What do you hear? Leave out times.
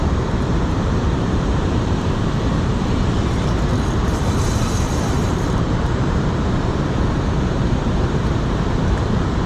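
Steady rush of water pouring over a dam spillway into the river below.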